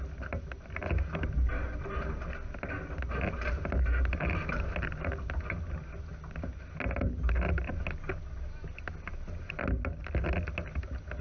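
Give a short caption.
Water washing along the hulls of a NACRA 5.0 catamaran under sail, with wind rumbling on the microphone and irregular sharp knocks and splashes throughout.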